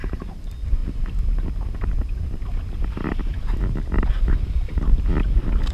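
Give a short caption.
Wind rumbling on the microphone with water lapping against the hull of a small open boat, and scattered knocks on the boat.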